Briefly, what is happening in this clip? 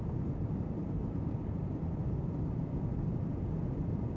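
Airliner cabin noise in flight: the steady rushing drone of engines and airflow.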